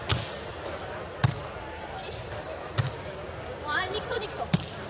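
Beach volleyball struck by hand in a rally: four sharp slaps on the ball, a second or more apart, as it is served, passed, set and attacked.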